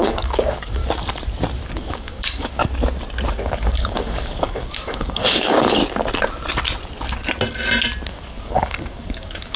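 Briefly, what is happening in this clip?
Close-miked eating sounds of rice and saag eaten by hand: chewing and mouth smacking with many scattered sharp clicks and a few louder bursts.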